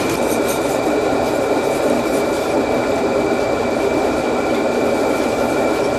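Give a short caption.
Large water-fed rotary grinding wheel running with a steady hum and trickling water, a steel Deba knife blade held against it to grind back the broken edge.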